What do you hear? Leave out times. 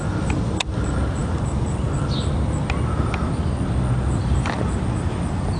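Steady low rumble of handling and wind noise on a handheld camera's microphone as it is moved about.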